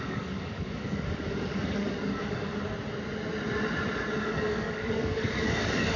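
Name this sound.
passenger train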